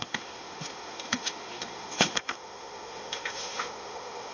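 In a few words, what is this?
clicks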